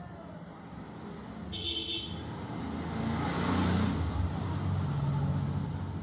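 A car's engine and tyre noise heard from inside the cabin while driving, getting louder toward the middle. A brief higher sound comes about two seconds in, and a louder rush around four seconds in.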